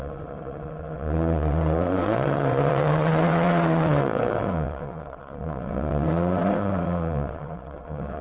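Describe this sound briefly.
Lada Niva's engine revving up and easing off over and over while driving off-road.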